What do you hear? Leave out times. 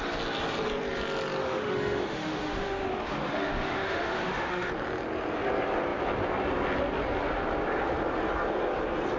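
A pack of short-track race trucks running at racing speed around a small oval.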